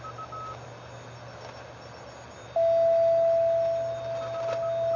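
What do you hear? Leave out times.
Morse code signals on the 40-metre band heard through a PreppComm DMX-40 QRP transceiver over steady band hiss.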